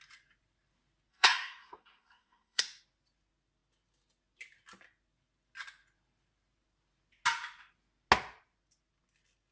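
Eggs being cracked against the rim of a plastic mixing bowl: a series of sharp cracks and taps in small groups with pauses between, the loudest about one and a half seconds in and again near the end.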